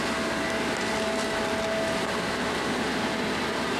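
Steady background hiss with a faint hum and no distinct sound event; a faint click about two seconds in.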